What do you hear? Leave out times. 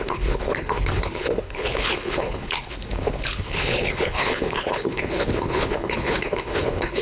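Close-miked biting, crunching and chewing of a frozen strawberry ice pop and creamy strawberry desserts, with many short, sharp mouth clicks.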